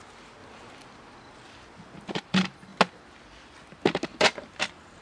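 A plastic food container with a clip-lock lid being handled and opened: two quick clusters of sharp plastic clicks and clacks, about three each, a couple of seconds apart.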